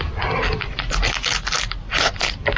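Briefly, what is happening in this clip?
A foil trading-card booster pack being torn open and its wrapper crinkled. It makes a rapid, irregular run of sharp crackles and clicks.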